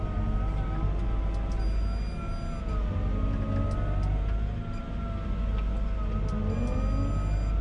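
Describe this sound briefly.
Volvo EWR150E wheeled excavator at work: its diesel engine runs with a steady low hum, under a hydraulic whine that wavers and glides up and down in pitch.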